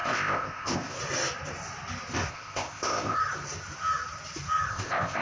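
Paintbrush dragged over bare wood, laying on wood primer: a run of short scratchy strokes, one every half second to a second.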